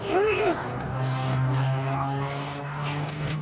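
A child's short wordless call that rises and falls, about half a second in, followed by a steady low hum lasting a couple of seconds.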